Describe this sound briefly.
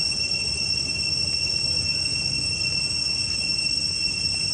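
Cicada chorus: a loud, steady, shrill drone of several high pitches held without a break.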